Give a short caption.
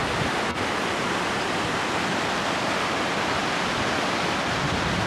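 Steady rush of a white-water mountain creek cascading over rocks, an even, unbroken noise of water.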